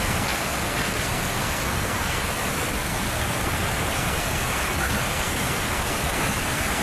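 A waterfall rushing steadily: an even, unbroken wash of falling-water noise.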